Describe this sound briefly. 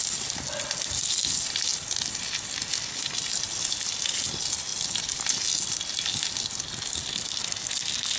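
Pork jowl (tontoro) sizzling in a small pan held over an open campfire: a steady frying hiss with many small crackles from the fat and the flames.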